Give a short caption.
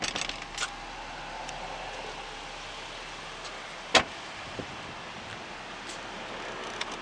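Car body hardware being handled on a Mitsubishi Outlander.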